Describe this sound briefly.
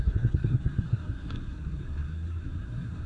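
Motorcycle crash.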